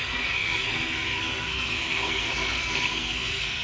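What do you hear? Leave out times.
Angle grinder with a thin cut-off disc cutting through a rusty steel truck exhaust pipe: a steady high-pitched whine of the disc in the metal, part of cutting off the old exhaust to replace it.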